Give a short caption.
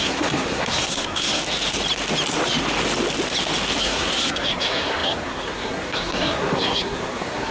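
A stick scraping and raking hot sand and ash over fish buried in the coals of a fire pit.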